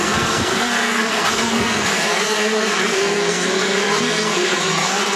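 Several 125 cc two-stroke racing kart engines running at once, their pitches rising and falling as the karts slow for and accelerate out of the corners.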